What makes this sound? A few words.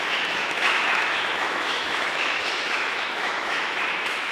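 applause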